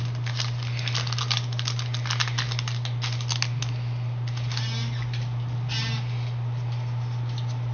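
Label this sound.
foil wrapper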